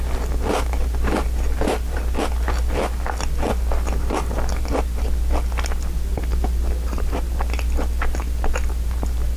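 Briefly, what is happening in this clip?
Close-up chewing and crunching of a chocolate-coated Tim Tam biscuit: a steady, irregular run of short, crisp crunches, a few of them louder.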